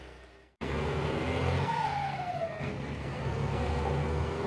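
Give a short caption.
Mercedes-Benz 1721 bus's turbo-diesel engine running, heard from inside the bus.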